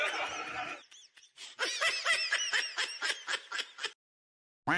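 A man laughing hard in a quick run of 'ha-ha' bursts, several a second, after a second of voice at the start.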